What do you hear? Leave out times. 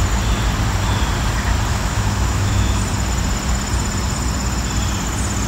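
Crickets trilling steadily at a high pitch, over a low steady rumble, with a few faint short high chirps now and then.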